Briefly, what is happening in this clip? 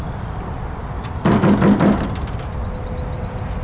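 Knuckles knocking on a wooden door.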